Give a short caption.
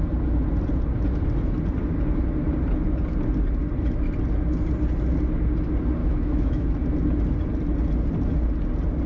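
Steady low rumble of a car driving, heard from inside the cabin: tyre and engine noise with a constant low hum.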